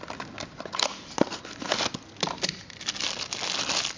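Clear plastic bag crinkling and crackling in sharp, irregular snaps as a sprag clutch is handled inside it. The crinkling gets denser and louder from about three seconds in.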